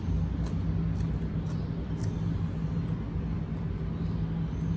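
Steady low background hum with a constant low tone, and a few faint light clicks.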